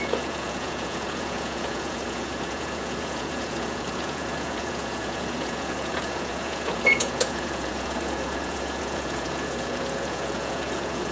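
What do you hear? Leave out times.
Electric oven's control panel beeping as its keys are pressed to set a preheat temperature.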